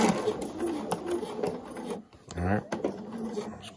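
Sewing machine stitching a binding strip onto a quilt edge, running for about two seconds and then stopping, followed by a few light clicks.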